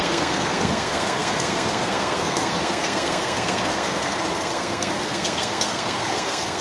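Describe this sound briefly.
Heavy cyclone rain pouring steadily in gale-force wind, an even rushing hiss.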